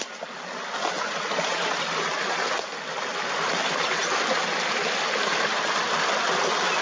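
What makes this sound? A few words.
stream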